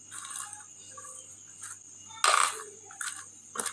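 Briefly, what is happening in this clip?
Shredded cabbage being tipped and pushed off a plate into a steel tray.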